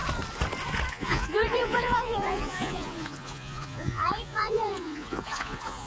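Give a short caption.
Pool water splashing and sloshing around children wading in shallow water, with children's high voices calling out several times over it.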